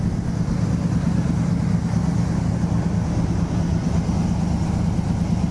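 A car engine idling steadily: an even low rumble that does not change.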